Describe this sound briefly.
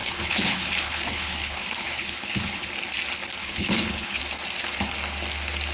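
Potato finger chips deep-frying in hot oil in a wok: a steady sizzle with many small crackles and pops.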